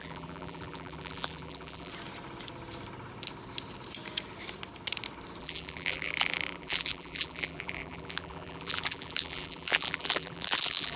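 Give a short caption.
Clear plastic wrapper being peeled and torn off a toy capsule ball by hand, crinkling and crackling.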